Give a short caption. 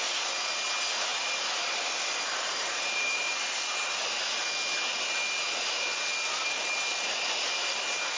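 Handheld electric air blower switched on.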